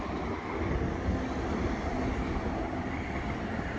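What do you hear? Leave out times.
Coupled pair of Siemens Combino trams passing on rails.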